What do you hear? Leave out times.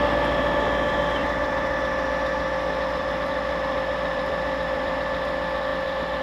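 Scania R580 V8 truck engine driving the Epsilon Palfinger crane's hydraulic pump, a steady whine.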